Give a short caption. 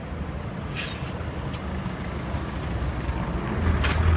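Street traffic hum.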